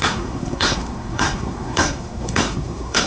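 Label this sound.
clicks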